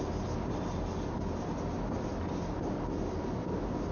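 Felt-tip marker writing on a whiteboard: a run of faint short strokes as words are written out.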